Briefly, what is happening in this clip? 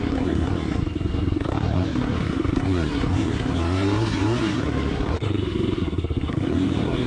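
Yamaha Raptor ATV's single-cylinder four-stroke engine revving up and down repeatedly as the quad is spun and slid in loose dirt.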